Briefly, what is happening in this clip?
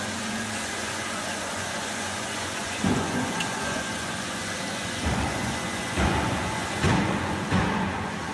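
Horizontal metal band saw running, its blade cutting through a round steel bar with a steady mechanical noise.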